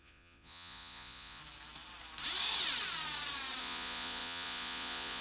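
A 19.2-volt cordless drill drives a screw through a mounting bracket. The motor starts whirring about half a second in, eases off briefly, then runs louder with its pitch sinking as the screw bites, and stops at the end.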